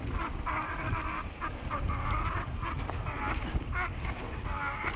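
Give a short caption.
Mountain bike descending a wet, muddy trail: continuous rumble of wind and tyres over the ground, with short high squeals of the disc brakes again and again.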